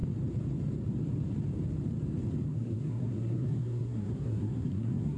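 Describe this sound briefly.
Steady low rumble of a jet airliner's engines and rushing airflow as heard inside the cabin, on descent toward landing with the flaps extended.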